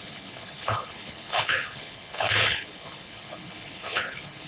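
Kitchen knife slicing through a red onion, about five slow, irregular cuts, each ending in a light tap on the board; the loudest comes about halfway through.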